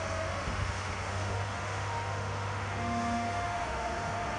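John Deere 210G excavator's six-cylinder 6.8-litre diesel engine running steadily under digging load, with a low, even drone.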